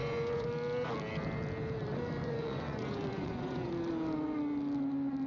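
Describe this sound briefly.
Honda racing motorcycle's engine, heard from on board: it idles.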